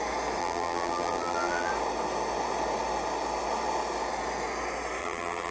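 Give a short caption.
Homemade jet-type alcohol stove made from a paint can, burning hard under a pot of water with a loud, steady rushing noise of pressurised flame.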